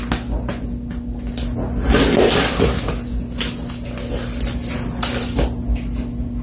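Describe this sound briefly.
A cardboard shipping box being unpacked by hand: a knife slitting packing tape, cardboard flaps opened, a styrofoam insert and a clear plastic tub handled, making irregular scrapes, rustles and knocks.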